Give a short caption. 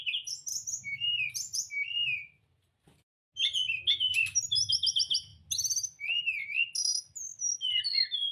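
Brown-chested jungle flycatcher singing: bursts of varied high whistles and twittering notes with short pauses between them, and a few lower, wavering warbled phrases.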